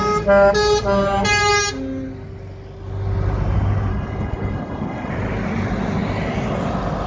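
Truck air horns sounding a quick run of short blasts at changing pitches for about two seconds. After a short lull, the engine and tyre noise of heavy trucks driving past.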